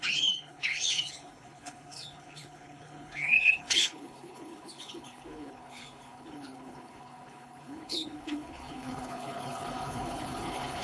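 White-bellied caique giving a few sharp squawks, then a toy doll bath running: a small pump humming and water pouring from its little faucets and shower into the plastic tubs, quite loud and growing louder toward the end.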